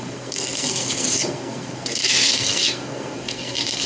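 Vintage Nashville Barber Supply Kaeser's No 402 straight razor shaving through lathered stubble on the cheek: three short scraping strokes, each under a second, with brief pauses between.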